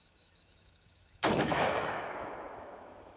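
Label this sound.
rifle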